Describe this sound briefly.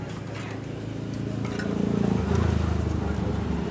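Small metal clicks and clinks from a ring spanner and feeler-gauge blades working against the rocker arms of a Honda GX160 engine while its valve clearance is set.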